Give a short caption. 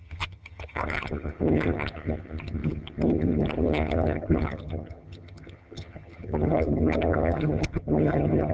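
Sea water lapping and slapping against an action camera's waterproof housing held at the surface, with scattered short splashes.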